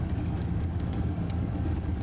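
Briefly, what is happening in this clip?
Diesel engine of a TU7 narrow-gauge locomotive running steadily under way, heard from inside the cab as a loud, even drone.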